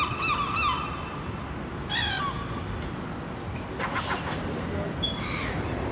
recorded with KORG MR-2, seagulls